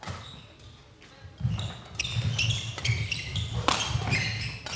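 Badminton doubles rally on an indoor court: sharp racket hits on the shuttlecock, shoes squeaking and feet thudding on the court floor, getting busier about one and a half seconds in.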